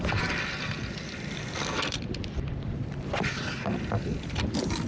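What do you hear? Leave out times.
Fishing from a kayak: scattered knocks and clicks of gear against the hull.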